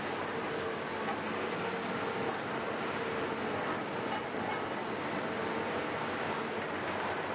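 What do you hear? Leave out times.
Cat C15 diesel engine of a Caterpillar 374F UHD long-front demolition excavator running steadily under working load, with a steady whine that swells and fades.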